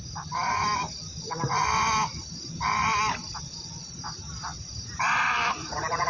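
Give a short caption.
Egrets calling: about a dozen rough calls at irregular intervals, some short and some drawn out.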